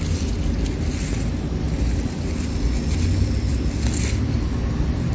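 Leaves rustling and crackling as young leafy greens are picked by hand, with a couple of short crackles over a steady low rumble.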